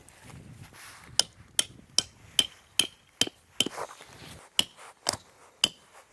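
A hatchet head striking a metal tent stake, driving it into the ground. There are about a dozen sharp, ringing clinks, roughly two and a half a second, with a short pause midway, after faint rustling at the start.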